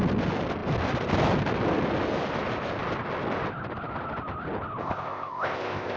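Gusty wind buffeting the microphone, a steady rushing noise heaviest in the lows. From about three and a half seconds in, a faint wavering whine rides over it, dipping in pitch twice near the end.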